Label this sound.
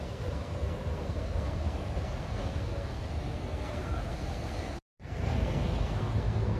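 outdoor ambience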